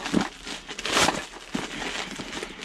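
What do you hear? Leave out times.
Packaging crinkling and rustling in irregular bursts, with a few light clicks and knocks, as an antenna mount is unwrapped and handled.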